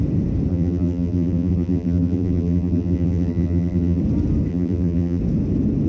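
Steady low cabin noise of a Boeing 737-700 climbing out after takeoff: its CFM56-7B jet engines and airflow heard inside the cabin from a seat over the wing, even in level throughout.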